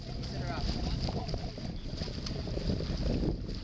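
Wind buffeting the microphone over the wash of water from a moving boat, with a short snatch of voice under a second in.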